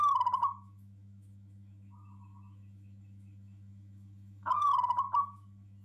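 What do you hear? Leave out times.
Zebra dove (perkutut) singing loudly.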